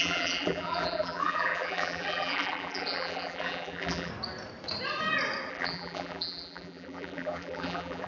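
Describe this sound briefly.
Basketball game play on a hardwood gym floor: the ball bouncing repeatedly, sneakers squeaking in short chirps, and players and spectators calling out in the gym.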